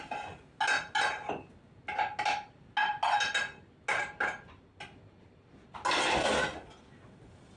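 Metal spoon clinking and scraping against a cooking pot while food is served from it onto a plate: a run of sharp ringing clinks, then a louder scrape about six seconds in.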